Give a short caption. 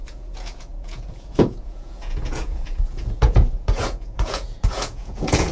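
Hands handling sealed trading-card boxes on a tabletop.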